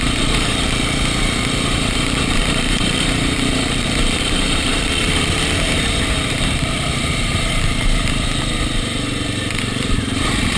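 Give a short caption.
Dirt bike engine running steadily as the bike rolls downhill on a rough cobbled lane, with the bike clattering over the stones.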